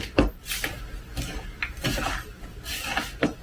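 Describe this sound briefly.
Hands mixing a crumbly butter, flour, brown sugar and walnut topping in a plastic bowl: rubbing and crumbling with a few scattered knocks of the bowl and nuts.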